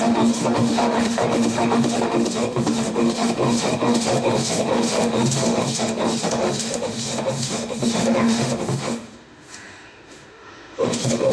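Stone roller of a shil-nora rubbed back and forth over wet coriander leaves on a stone grinding slab: stone on stone with a rapid run of rasping strokes, grinding the raw leaves to a paste. The grinding pauses briefly about nine and a half seconds in, then starts again.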